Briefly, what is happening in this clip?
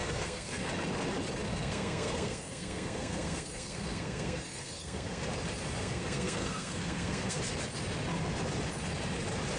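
Freight train of covered hopper cars rolling past at close range: a steady rumble of steel wheels on rail, with a regular clack as each wheel set passes.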